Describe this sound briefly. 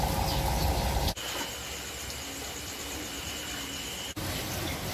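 Aquarium water bubbling from an air-driven sponge filter and air line, a steady trickling and bubbling.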